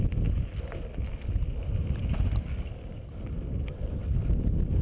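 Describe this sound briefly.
Wind buffeting a helmet-mounted camera's microphone during a fast downhill mountain-bike descent, with the tyres running over dry dirt. The deep rumble dips briefly a few times.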